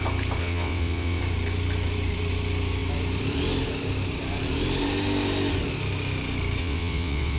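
Benelli 502 TRK's 500 cc parallel-twin engine idling steadily.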